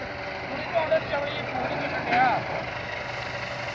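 Tractor engine running steadily while the tractor pushes into a heap of wheat straw with a rear-mounted box.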